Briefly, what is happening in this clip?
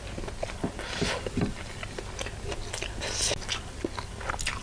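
Close-miked eating: a person chewing and crunching fried battered fritters with rice, with many small wet mouth clicks.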